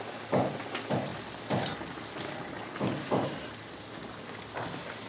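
Bhatura deep-frying in hot oil in a steel kadai: a steady crackling hiss, with repeated soft splashes as a slotted spoon works the oil around it.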